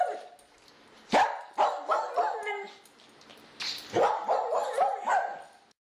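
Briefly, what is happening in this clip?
A dog barking and yipping.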